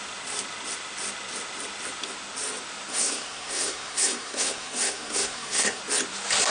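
A small bristle brush sweeping wood dust off a wooden saw handle in soft, quick strokes, about three a second. The strokes grow louder toward the end.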